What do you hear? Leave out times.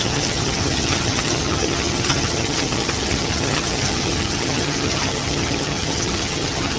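Hail falling steadily, a continuous hiss of small pellets striking the deck and yard. A few sharp ticks stand out.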